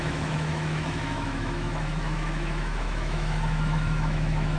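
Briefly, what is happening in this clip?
Engine of a compact tracked utility loader idling steadily.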